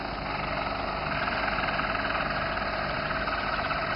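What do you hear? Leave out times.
Roller canary singing: long, low, rolling trilled notes, one tour running into the next.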